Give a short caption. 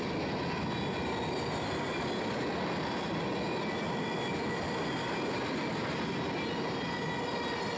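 Union Pacific freight train's covered hopper cars rolling past, a steady rumble of wheels on rail with a continuous high wheel squeal ringing over it.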